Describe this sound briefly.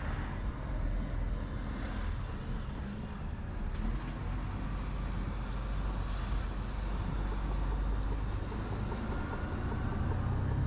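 Mercedes-Benz Actros L truck on the move: a steady low engine and road rumble.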